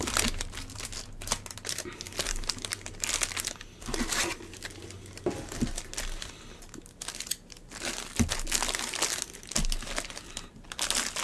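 Foil wrappers of Bowman Baseball trading-card packs crinkling and rustling as they are handled, with a couple of light knocks about two thirds of the way through.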